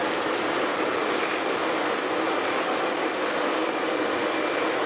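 Steady, loud aircraft engine noise, a constant rush of engine sound without breaks, as from a military transport plane's engines running on the apron.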